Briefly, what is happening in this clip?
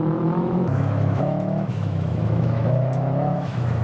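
Race car engines revving hard, the pitch climbing and dropping again and again as the cars accelerate, shift and lift through a corner.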